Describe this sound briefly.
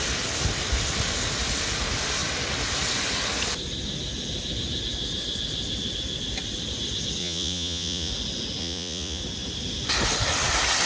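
Shredded cabbage sizzling in a wok over a wood fire as it is stirred with a spatula.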